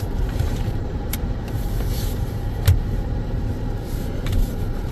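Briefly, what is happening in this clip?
Steady low in-cabin rumble of a 2014 Hyundai Sonata with the 2.4-litre engine, moving slowly. A few light clicks are scattered through it.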